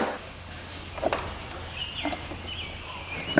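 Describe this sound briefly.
Handling noises at an outboard lower unit gearcase: a few sharp knocks and clicks as the plastic oil-pump tube is pulled off and a screwdriver works at the fill hole, over a steady low hum. Birds chirp in the background.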